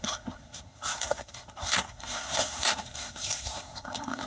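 Cookie packaging being handled: a handful of sharp clicks and crackles, spread irregularly about a second apart.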